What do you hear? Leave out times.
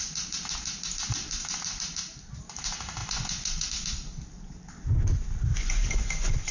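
Airsoft gun firing three strings of rapid, evenly spaced shots that sound as quick clicking.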